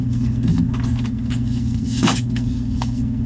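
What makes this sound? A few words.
wrapper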